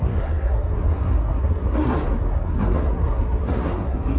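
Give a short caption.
Keisei Line electric train running on track, a steady low rumble with repeated clicks of the wheels over rail joints.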